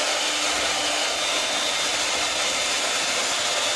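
Electric hand mixer running steadily, its beaters whisking chocolate batter in a glass bowl.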